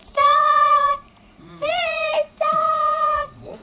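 A child singing high, long-held notes without clear words: several notes of under a second each, with short breaks between them.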